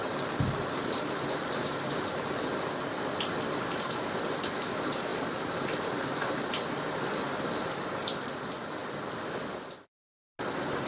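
Shower water running, a steady spray with fine splashing. It drops out abruptly for about half a second near the end, then resumes.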